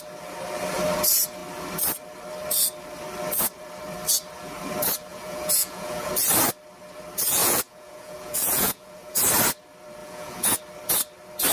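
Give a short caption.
Bench grinder running with a steady motor hum while small aluminium sheet-metal tabs are pressed against the wheel again and again.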